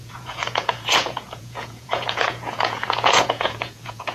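Paper mailing envelope being slit and torn open with the cutting edge of a flat metal multi-tool: irregular scratchy rasps and crinkles, the loudest about a second in, over a low steady hum.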